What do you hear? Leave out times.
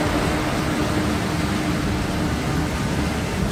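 Heavy farm machinery running in a harvested corn field: a tracked tractor's engine and a grain cart rolling over corn stubble, heard as a loud, dense, steady rumble and rush.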